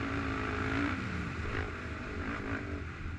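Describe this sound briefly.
450 production-class racing quad's single-cylinder four-stroke engine revving up and down under hard throttle as it is ridden around a dirt motocross track, heard from the onboard camera, with a few sharp knocks along the way.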